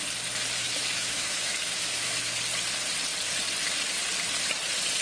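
Bone-in catfish pieces in a light seasoned coating shallow-frying in about half an inch of hot canola oil in a skillet: a steady, dense sizzle with fine crackling.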